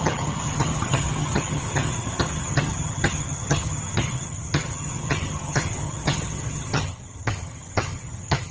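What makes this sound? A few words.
basketball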